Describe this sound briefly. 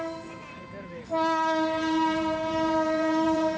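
Indian Railways electric locomotive's horn blowing long, steady blasts as the train passes.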